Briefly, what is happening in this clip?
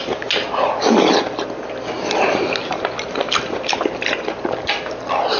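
Close-miked chewing and eating of sundae-gukbap (Korean blood-sausage and rice soup) taken by spoon from a bowl.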